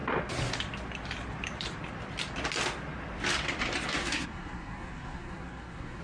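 Hand-twisted black pepper grinder being turned over food: a run of short crunchy clicks and rasps, loudest near the start, which stop about four and a half seconds in.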